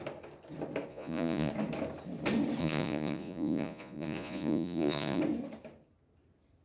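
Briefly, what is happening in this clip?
Racing pigeons cooing, with a few sharp knocks and clatter.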